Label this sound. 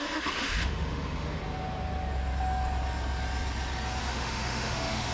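car engine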